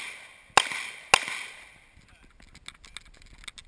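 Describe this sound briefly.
Pistol shots fired rapidly during a USPSA practical-shooting stage, mostly in quick pairs.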